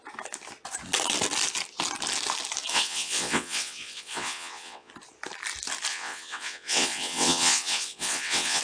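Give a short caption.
Clear plastic shrink wrap being slit, torn and crumpled off a sealed trading card box.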